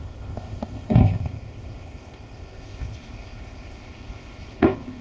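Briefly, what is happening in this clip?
A 2000 Western Pottery High Boy 1.6-gallon-per-flush toilet flushing.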